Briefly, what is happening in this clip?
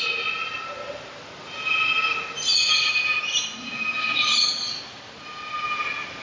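Lorikeets calling loudly: long, drawn-out squealing screeches that overlap and keep going.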